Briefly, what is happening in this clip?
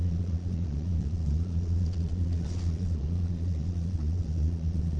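Jet airliner accelerating down the runway on its takeoff roll, heard inside the passenger cabin: engines at takeoff power and the wheels rumbling on the runway, a loud, steady low rumble.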